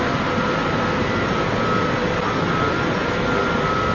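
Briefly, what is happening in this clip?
Steady running noise of powder coating booth extraction fans.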